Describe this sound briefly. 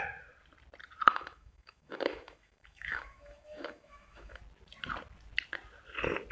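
A person biting and chewing hard pieces of baked clay close to the microphone.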